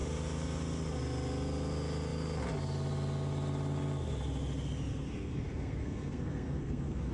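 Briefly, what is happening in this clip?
Ram 1500's Hemi V8 running with its rear-mounted turbocharger whistling.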